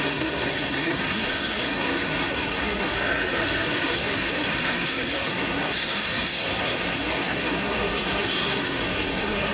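Freight cars of a mixed freight train rolling past a grade crossing: a steady loud rumble and clatter of steel wheels on rail, with high-pitched wheel squeal about four and a half to six and a half seconds in.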